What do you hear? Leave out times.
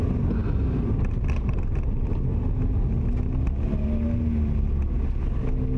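Kei car's engine and aftermarket rear-piece muffler exhaust heard from inside the cabin while driving, with steady road rumble; the engine note rises and falls as the throttle changes.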